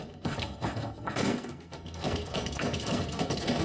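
A 6-ton hydraulic shop press being pumped down onto a disc cutter's punch to punch a hole through a quarter, with a run of irregular metallic clanks and creaks. The loudest is a sharp crack about one and a half seconds in.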